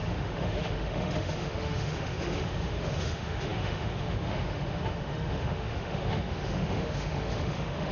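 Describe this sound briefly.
Freight cars rolling over a steel girder bridge: a loud, steady rumble of wheels on rail.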